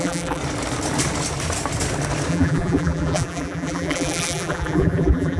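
Small plastic wheels of a toy Henry vacuum cleaner rumbling steadily over rough asphalt as it is dragged along by its hose, with a few heavier low bumps about four and a half seconds in.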